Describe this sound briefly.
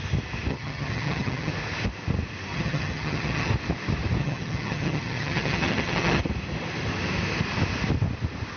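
Passenger express train running through a station at speed, heard from the open coach doorway: a steady rumble of wheels on the rails with rapid clatter, and wind buffeting the microphone.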